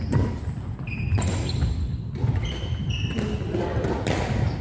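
Badminton rally on a wooden sports-hall court: several sharp racket hits on the shuttlecock and short high squeaks of shoes on the floor.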